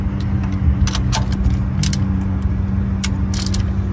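Metal hand tools clicking and clinking during spark-plug work: a scattering of sharp, irregular metallic clicks over a steady low hum.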